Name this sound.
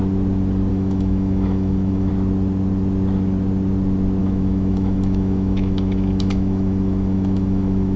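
electrical hum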